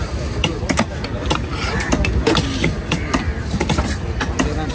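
Large knife chopping trevally flesh into pieces on a wooden log chopping block: quick, irregular knocks, about four a second, over a low background rumble.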